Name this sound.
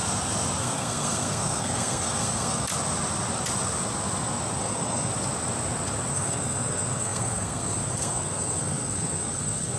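insects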